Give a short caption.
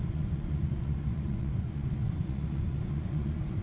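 Steady cabin noise of a jet airliner on approach: an even, low rumble of engines and airflow heard through the fuselage, with a faint steady hum above it.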